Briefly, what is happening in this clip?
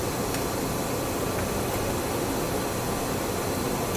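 Steady hiss of factory room noise from running machinery and ventilation.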